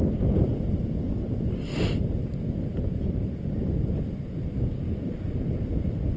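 Wind buffeting the camera microphone, a low, uneven rumble, with a brief hissing rustle a little over one and a half seconds in.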